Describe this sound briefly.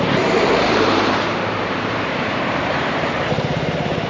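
Road traffic: a steady engine drone.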